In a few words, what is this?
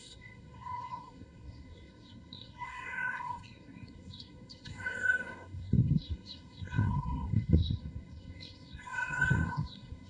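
cat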